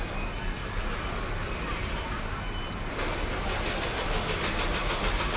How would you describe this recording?
Sound from station construction